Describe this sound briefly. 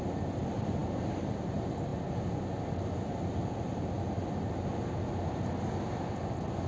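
Scania R500 truck cruising at steady motorway speed, heard from inside the cab: an even drone of engine and road noise, mostly low-pitched.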